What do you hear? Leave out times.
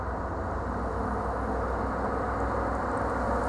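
A bus passes close by on the road.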